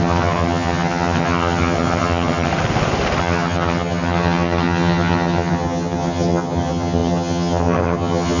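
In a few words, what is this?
helicopter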